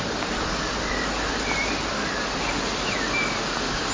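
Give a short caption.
Steady rushing of a shallow river flowing over its stony bed, an even wash of water noise.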